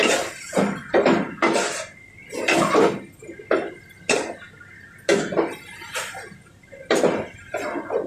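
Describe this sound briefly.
Wooden spatula stirring pork in a metal cooking pot, with irregular knocks and scrapes against the pot.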